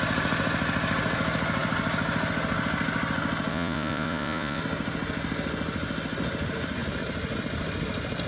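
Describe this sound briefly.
Kubota ZT single-cylinder diesel engine of a two-wheel walking tractor running steadily under load as it drags a leveller through a flooded rice field, getting slightly fainter as the tractor moves away.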